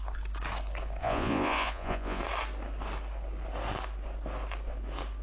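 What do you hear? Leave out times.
Close-miked biting and chewing of a hard, frosted blue treat.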